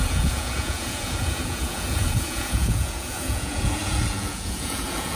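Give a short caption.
Six-rotor carbon-fibre hexacopter with a DJI E2000 propulsion system flying overhead.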